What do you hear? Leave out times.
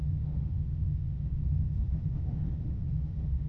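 Passenger train running, heard from inside the carriage: a steady low rumble without let-up.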